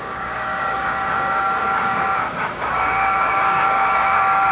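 Model steam locomotive's sound-system whistle blowing two long blasts, a chord of several steady tones with a short break between them about halfway through.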